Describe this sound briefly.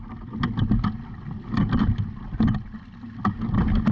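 Sailing dinghy under way: water rushing and slapping against the hull and wind on the microphone, with frequent knocks and taps.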